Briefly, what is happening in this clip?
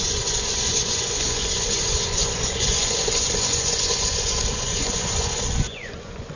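Raw rice grains poured in a steady stream into a large metal pot of hot water, making an even hiss as they shower into the water.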